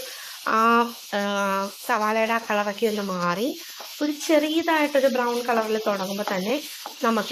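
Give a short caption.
Sliced onions sizzling as they fry in oil in a steel wok, stirred with a spatula that scrapes and clicks against the pan.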